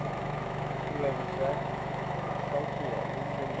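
An engine running steadily at idle, a low even hum, with voices of people working over it.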